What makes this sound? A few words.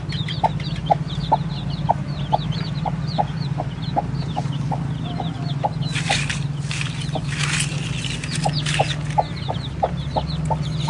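chicken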